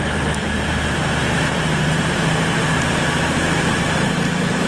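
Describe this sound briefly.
Class 222 Meridian diesel multiple unit's underfloor diesel engines running, the engine note rising as the train picks up speed alongside the platform. Later on there is a rhythmic clatter of wheels.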